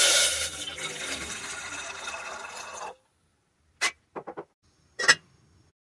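Water pouring from a plastic jug into a stainless steel pot, loudest as the pour begins, then cutting off abruptly. This is followed by four short metallic clinks as the steel lid is set on the pot, the last one the loudest.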